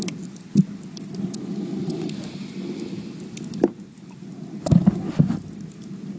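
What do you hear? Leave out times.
Muffled underwater noise picked up by an iPhone 4 sealed in a waterproof case: a steady low rumble with scattered knocks and clicks from the case being handled.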